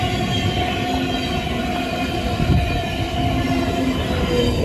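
Thameslink Class 700 electric multiple unit passing close by: a steady rumble of wheels on rail with a steady whine running through it, and a single knock a little past the middle.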